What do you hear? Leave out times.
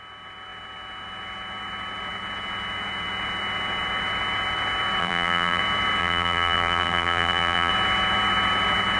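Steady hiss and electrical hum of the Apollo 10 onboard voice recording.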